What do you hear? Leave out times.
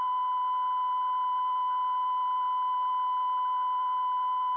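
Soviet television test tone: a single unbroken high-pitched beep held at an even level, broadcast under the UEIT test card after close-down to show the station is off programme but still transmitting. A faint hiss lies underneath it.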